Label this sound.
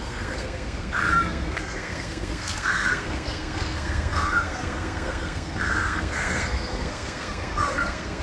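crow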